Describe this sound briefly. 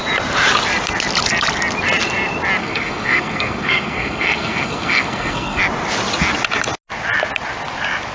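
Ducks quacking in runs of short, repeated calls, with a steady background of light rain.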